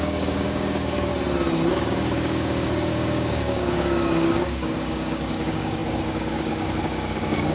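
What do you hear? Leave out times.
Ducati Desmosedici MotoGP bike's V4 engine running on its rear stand, revved again and again in short blips so the pitch keeps rising and falling over the idle.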